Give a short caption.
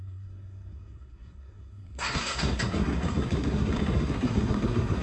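2020 Yamaha YZ250F's single-cylinder four-stroke engine being electric-started on its stock battery.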